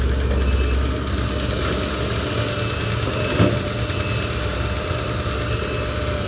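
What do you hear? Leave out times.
Diesel engine of a Sumitomo hydraulic excavator running steadily as it digs in mud.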